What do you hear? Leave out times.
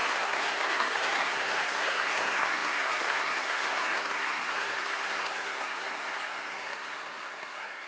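Audience applauding steadily.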